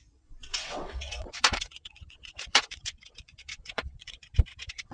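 Irregular small metal clicks and clinks, with some handling rustle, as the top plate is taken off an aluminium printer mounting bracket.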